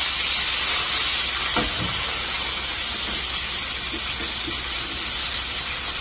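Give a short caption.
Lamb keema patties sizzling with a steady hiss as they shallow-fry in the oil they have released, their water cooked off. A metal slotted spatula gives a few light clicks and scrapes against the pan.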